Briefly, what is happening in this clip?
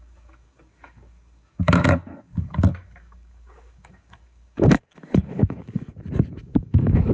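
Handling noise.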